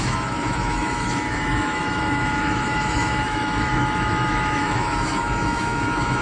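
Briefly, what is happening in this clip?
Electric hair clippers running with a steady buzz while shaving a head.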